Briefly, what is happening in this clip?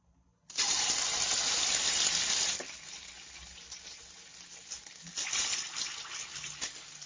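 Hot oil in a wok sizzling as spoonfuls of wet pork patty mixture are dropped in to deep-fry.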